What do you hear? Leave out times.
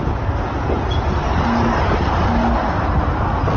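Street ambience with steady road traffic.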